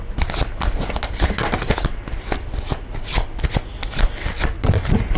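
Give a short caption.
A deck of tarot cards being shuffled by hand.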